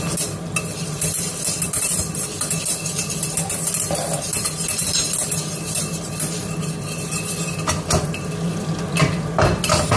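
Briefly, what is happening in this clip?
Wire whisk clinking and scraping against a stainless steel saucepan while stirring melting butter.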